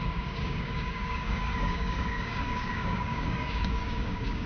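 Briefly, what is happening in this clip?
Train passing close by on the rails.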